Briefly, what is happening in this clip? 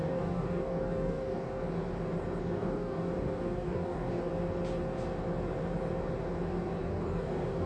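Steady machinery hum aboard a ship, a constant drone with a few held tones in it.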